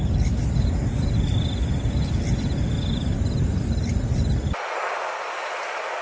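A loud, low rumble with insects trilling over it in short repeated bursts. About four and a half seconds in, the rumble cuts off abruptly and leaves a steady hiss.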